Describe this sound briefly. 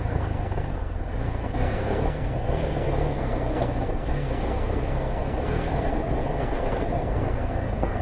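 KTM Duke 390's single-cylinder engine running steadily as the motorcycle is ridden slowly off-road.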